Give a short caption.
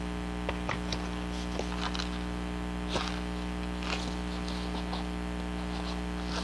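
Steady electrical mains hum.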